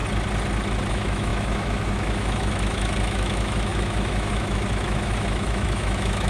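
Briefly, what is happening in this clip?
Swaraj tractor's diesel engine running steadily under load, driving a side-tokri thresher as crop is fed in, with the machine's broad rushing noise over the engine.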